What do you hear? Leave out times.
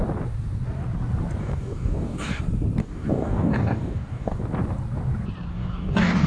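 Heavy wind buffeting on a helmet-mounted camera's microphone during a fast downhill ski run, with irregular hiss and scrape from skis carving through the snow.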